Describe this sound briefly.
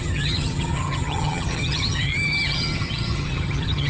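Small birds chirping busily throughout.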